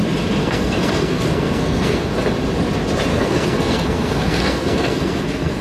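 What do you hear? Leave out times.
Freight cars of a mixed freight train rolling past close by. Their steel wheels keep up a steady rumble on the rails, with scattered clicks and clacks as the wheels cross rail joints.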